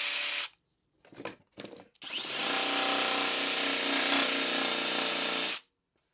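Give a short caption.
DeWalt 20V cordless 3-inch cutoff tool converted to a mini belt sander, running free on a freshly fitted belt to test its tracking.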